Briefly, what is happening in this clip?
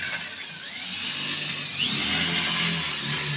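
Corded electric drill boring into a concrete wall, its motor pitch rising and falling again and again as the trigger is squeezed and eased.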